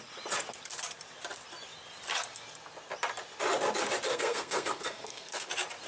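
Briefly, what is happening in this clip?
Small hand saw blade cutting through a crack in a fibreglass car front bumper, in three bouts of quick back-and-forth strokes with short pauses between. The cut frees the cracked panel so it can be lined back up before the repair.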